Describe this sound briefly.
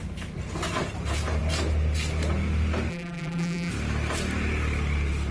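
Heavy fish knife chopping through a skipjack tuna on a wooden block: a series of sharp knocks and thuds at uneven intervals.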